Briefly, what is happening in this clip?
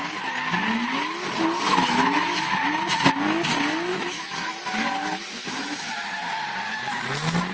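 Tandem drift cars' engines revving up and down over and over as they slide sideways, with screeching tyres.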